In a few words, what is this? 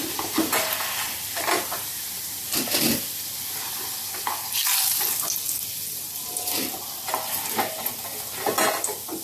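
frying pan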